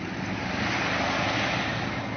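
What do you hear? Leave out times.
Sea waves washing onto the shore, with wind rumbling on the microphone.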